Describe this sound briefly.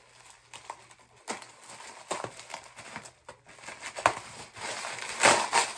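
Bubble-wrap packaging crinkling and rustling as it is handled and cut open with scissors, in irregular bursts.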